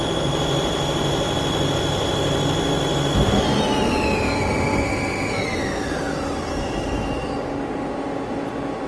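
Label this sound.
lathe spindle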